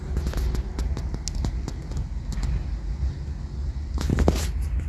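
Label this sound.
kitten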